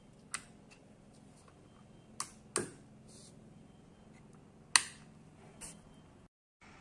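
Five sharp clicks at irregular intervals, the loudest about four and a half seconds in, from a hand working the switch of a homemade PCP air rifle's electric firing circuit and its solenoid valve.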